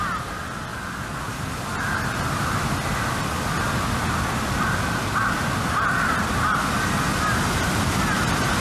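A chorus of animal calls: many short, squeaky notes overlapping without a break, with a few louder calls about five and a half and six and a half seconds in.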